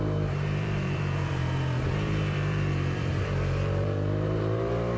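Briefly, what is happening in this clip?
Suzuki SV650S's 645 cc V-twin engine through an Akrapovic full exhaust, on the move, its revs climbing and dropping several times as the rider accelerates and rolls off.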